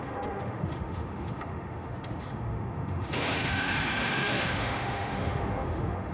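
BNSF freight train's lead diesel locomotives (GE ES44DC, GE C44-9W, EMD SD75M) approaching slowly: a steady low rumble with light scattered clicks. About three and a half seconds in, a loud hiss comes in suddenly and fades over about two seconds.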